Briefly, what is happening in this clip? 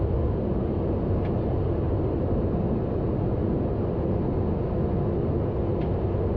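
Steady drone of a Cessna 208 Grand Caravan's PT6A turboprop engine and propeller, heard from inside the cockpit in flight.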